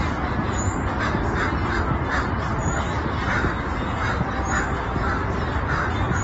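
Crow cawing repeatedly, faint, over a soft regular patter of about two to three steps a second from feet jogging in place on an exercise mat.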